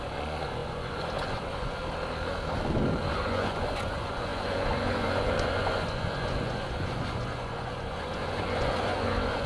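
Suzuki V-Strom 250 SX's single-cylinder engine running steadily as the motorcycle is ridden over a rough dirt track, with a rumble of tyres on loose ground and a few sharp clicks.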